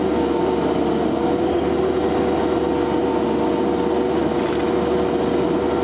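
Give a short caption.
Engine of an SCL 1000 compact loader running steadily at a constant speed as the machine drives over dirt, with a steady, even whine over the engine noise.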